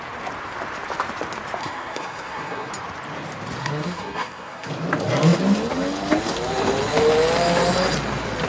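Electric scooter pulling away, its motor rising in pitch as it speeds up: a short rise about three and a half seconds in, then a longer, louder rise that fades near the end.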